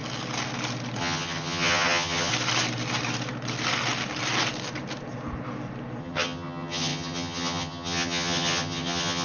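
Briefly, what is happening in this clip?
Clear plastic bag crinkling and rustling in irregular bursts as it is worked off a camera lens by hand.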